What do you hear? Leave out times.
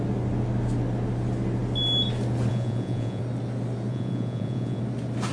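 Elevator cab travelling up: a steady low hum runs throughout.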